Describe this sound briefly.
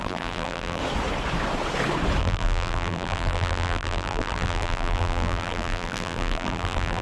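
Water rushing and splashing along the hull of a small wooden sailing proa under way, with now and then a sharper slap. Wind buffets the microphone in rumbling gusts that swell and fade.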